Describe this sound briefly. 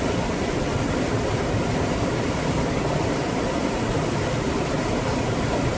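Small waterfall pouring down a rock chute into a pool: a steady, unbroken rush of falling and splashing water.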